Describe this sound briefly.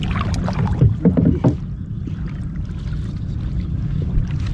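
Small boat on the water.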